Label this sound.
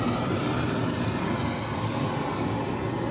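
gas torch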